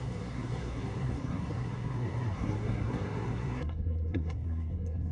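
John Deere combine with a corn head driving past, its diesel engine running steadily. About three and a half seconds in, the sound cuts suddenly to the steady low drone of a moving vehicle heard from inside its cab.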